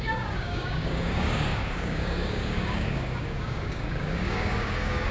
Gongguan - Street corner
Street corner, In front of the Restaurant, Sony PCM D50 + Soundman OKM II